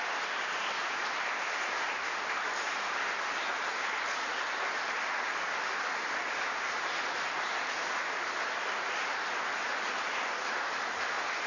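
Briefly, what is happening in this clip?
Audience applauding.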